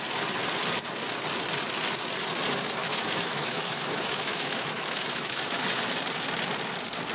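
Heavy rain and hail pelting the car's roof and windshield, a dense, steady patter of countless small impacts heard from inside the car.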